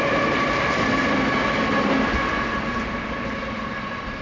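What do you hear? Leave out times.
Diesel freight locomotive horn blowing long, short, long, the pattern that closes a grade-crossing signal.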